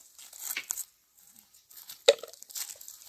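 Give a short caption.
Scattered sharp snaps and crunches with rustling between them.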